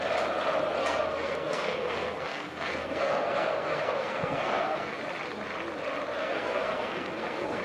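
Football supporters on a stadium terrace chanting together, a dense mass of voices that swells and falls in long waves.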